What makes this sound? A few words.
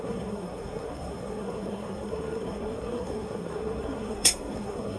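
hammer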